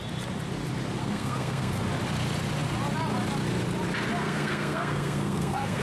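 Street traffic with a vehicle engine running close by, getting louder over the first couple of seconds and then holding steady. Faint voices can be heard in the background.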